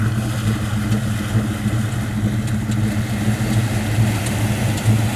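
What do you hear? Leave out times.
Four-wheel-drive's engine running steadily at low revs as the vehicle crawls through a shallow, rocky river crossing.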